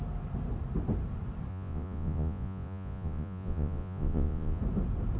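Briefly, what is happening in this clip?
Steady low rumble of a Shinkansen running along the line, heard inside the passenger cabin, with a few faint knocks and creaks from the car.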